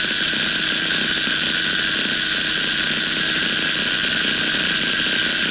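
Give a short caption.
Tandem paramotor's engine and pusher propeller running steadily in flight, a loud, even drone that does not change in pitch or level.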